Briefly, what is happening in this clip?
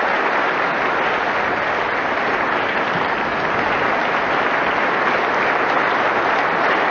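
Long, steady applause from a large assembly of members of parliament clapping together: a standing ovation at the close of a speech.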